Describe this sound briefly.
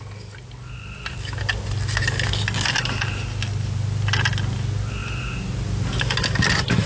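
Small plastic toys clattering and scraping against each other in a cardboard box as a hand rummages through them, with a few louder bursts of clatter.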